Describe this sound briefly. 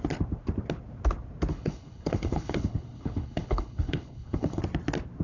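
Typing on a computer keyboard: quick, irregular keystrokes, with short pauses between runs.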